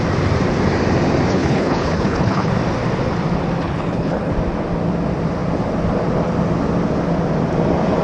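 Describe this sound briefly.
News helicopter flying overhead.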